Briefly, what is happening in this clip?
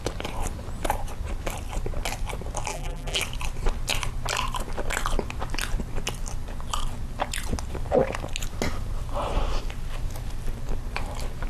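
Close-miked chewing of a soft cream-topped doughnut, with many small, irregular mouth clicks.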